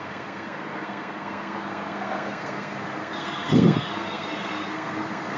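Diesel truck engines running steadily, with one brief loud thump just before three and a half seconds in.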